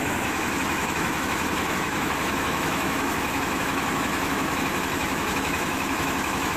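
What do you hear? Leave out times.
Mobile rice mill running steadily under power, its engine driving the milling machinery while grain streams through and out of the chute.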